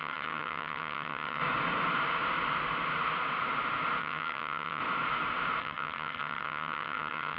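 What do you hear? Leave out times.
Kawasaki KMX 125's single-cylinder two-stroke engine running steadily at cruising speed, largely buried under loud wind rush on the action camera's microphone.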